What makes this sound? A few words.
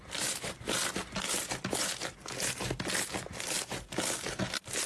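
slime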